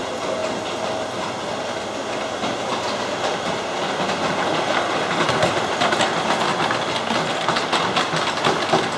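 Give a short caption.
Model train running round a layout's track: a steady rolling clatter of small wheels over the rails and rail joints, thick with fast clicks.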